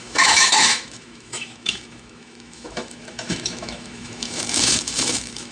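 Plastic oven bag crinkling as it is handled, in two bursts: a loud short one about half a second in and a longer one near the end, with a few small clicks between.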